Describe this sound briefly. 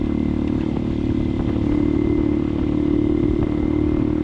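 Motorcycle engine running while riding. Its note steps up and down several times with throttle and gear changes.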